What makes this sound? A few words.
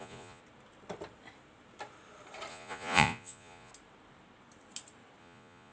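sewing machine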